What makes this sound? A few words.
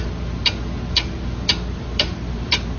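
ticking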